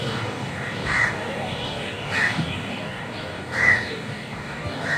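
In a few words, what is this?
bird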